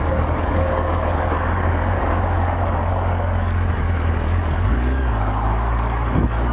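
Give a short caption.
Kawasaki Z750S's inline-four engine idling steadily.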